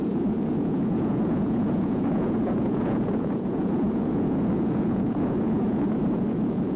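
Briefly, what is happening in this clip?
Loud, steady, low rumbling noise with no clear pitch, a dense roar like a large fire or a heavy engine drone.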